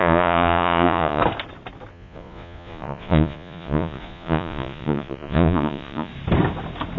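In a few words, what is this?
RC truck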